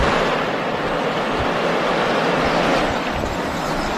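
Steady rushing of a fast-flowing woodland stream, with one faint knock about three and a half seconds in.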